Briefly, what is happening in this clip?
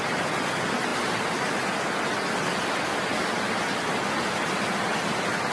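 Waterfall and rocky stream rushing: a steady, even hiss of falling and running water that does not change.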